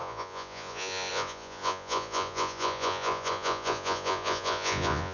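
Chef's knife chopping shallots on a wooden cutting board. The knife strikes are light at first, then from about one and a half seconds in come fast and even, about five a second.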